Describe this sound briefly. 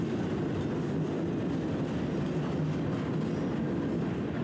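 Freight cars (gondolas and hoppers) of a freight train rolling steadily through a grade crossing: continuous wheel rumble with clickety-clack over the rail joints.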